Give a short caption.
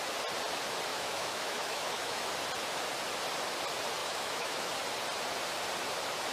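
Steady, even rush of the Brooks River's flowing water, unchanging throughout.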